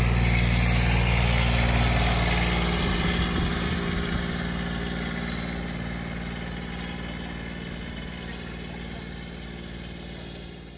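John Deere Gator utility vehicle's engine running close by, a loud steady hum. About two and a half seconds in it gives way to a lighter engine sound that fades steadily as the vehicle drives away.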